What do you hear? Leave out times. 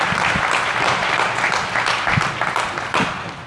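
A congregation applauding.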